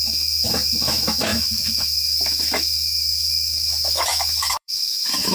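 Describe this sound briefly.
Steady high-pitched insect chirring, like a cricket chorus, with a low hum underneath and a few short knocks scattered through.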